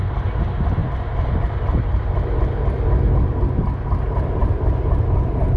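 A steady, fairly loud low rumble that does not change.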